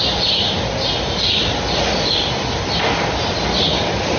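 Small birds chirping, short high chirps repeating a few times a second, with one sharp click about three seconds in.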